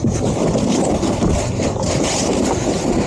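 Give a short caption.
A boat engine running steadily, with wind buffeting the microphone.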